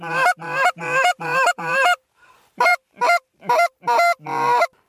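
Geese honking close by: a run of five loud honks, a short pause about two seconds in, then about five more, the last one drawn out.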